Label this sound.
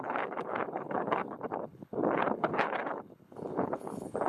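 wind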